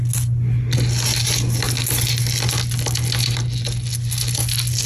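Crinkling and rustling with many small sharp clicks as beaded necklaces are handled, set down and picked up.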